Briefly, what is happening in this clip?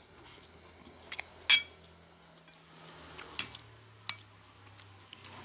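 Metal spoon clinking and scraping on a ceramic plate while eating rice.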